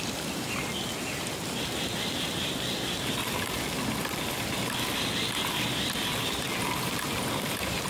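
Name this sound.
ambience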